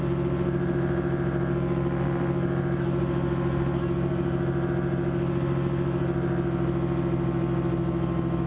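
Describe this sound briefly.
Challenger ultralight aircraft's engine and propeller running steadily at cruise, a constant drone.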